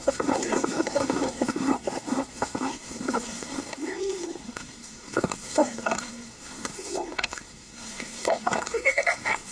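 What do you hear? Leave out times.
A long thin wooden rolling pin knocking and clacking on a wooden board as dough is rolled out into a thin sheet, in short irregular strokes.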